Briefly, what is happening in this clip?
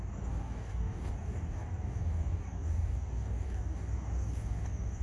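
Steady high-pitched trill of insects, crickets or cicadas, running without a break over a low steady rumble.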